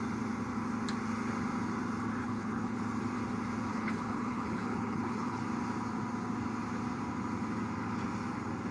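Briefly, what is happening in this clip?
Caterpillar D7R bulldozer's diesel engine running steadily under load as the dozer pushes dirt, a constant engine drone at a steady pitch.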